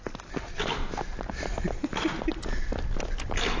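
Footsteps of people setting off at a quick pace, a fast, irregular run of steps, with a short laugh about two seconds in.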